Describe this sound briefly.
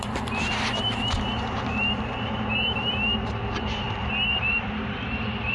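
A night chorus of small frogs.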